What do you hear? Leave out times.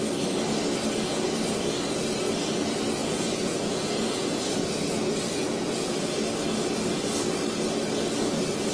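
Steady roar of a gas torch with a multi-flame rosebud heating tip, its flames playing on a steel bar to heat it red. A steady machine hum runs underneath.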